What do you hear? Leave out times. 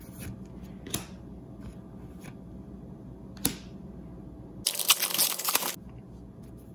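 Trading cards being flipped through by hand: two soft clicks of card edges.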